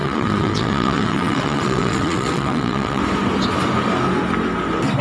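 A large bus diesel engine idling steadily, a constant low hum.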